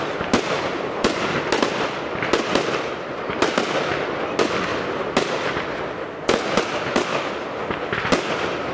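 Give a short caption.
Aerial firework shells fired from mortars bursting in rapid succession.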